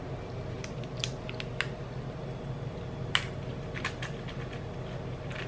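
Light clicks and rattles of roasted peanuts and a plastic peanut jar being handled as fingers reach in among the nuts, in a few scattered clusters with the sharpest click about three seconds in, over a steady low hum.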